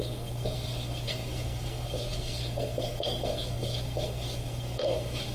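Marker writing on a whiteboard: faint short strokes and squeaks, with one sharper tap about four and a half seconds in, over a steady low hum.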